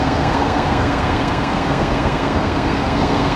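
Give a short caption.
Jet airliner engines.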